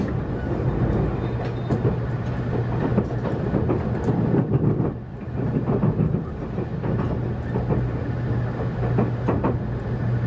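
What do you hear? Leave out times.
Inside a JR Kyushu 783 series limited-express electric train under way: a steady rumble of wheels on rail with a low hum and irregular clicks over rail joints.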